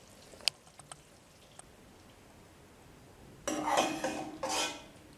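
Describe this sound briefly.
Serving utensil clinking against a stainless steel pot and a porcelain plate as stew is dished out: a few sharp clinks.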